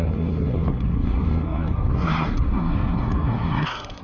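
A boat engine running steadily at a constant pitch, cutting off abruptly near the end, followed by a few sharp clicks.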